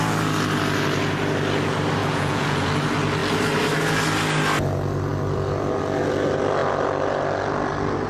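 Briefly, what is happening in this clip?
Sport motorcycle engines running hard as bikes pass.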